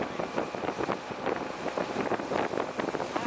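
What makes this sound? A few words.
motorboat engine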